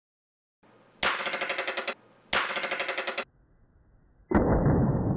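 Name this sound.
paintball marker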